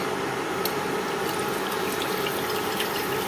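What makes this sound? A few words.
pouring water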